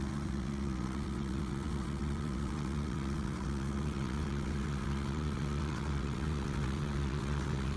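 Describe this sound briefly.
Small tracked rice combine harvester running steadily while cutting and threshing rice: its engine and the cutting and threshing gear make a constant drone with a whirring mechanical hiss above it.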